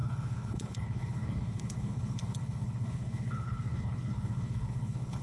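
A steady low rumble with a fast, even flutter, with a few faint short clicks over it.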